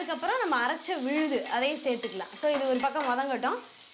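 Steel spatula stirring and scraping in a stainless-steel kadai as small onions, garlic and curry leaves fry in oil.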